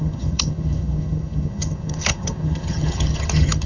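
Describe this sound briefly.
Paper handling: a few light clicks and taps as small die-cut cardstock pieces are picked up and pressed onto a card.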